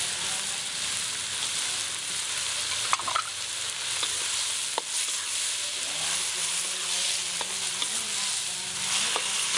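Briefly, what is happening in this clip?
Pineapple, peppers and pork rib pieces sizzling in a hot wok as a wooden spatula stirs and scrapes them, a steady frying hiss with repeated scraping strokes.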